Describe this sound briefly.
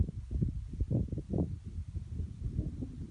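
Wind buffeting a phone microphone on an exposed ridge.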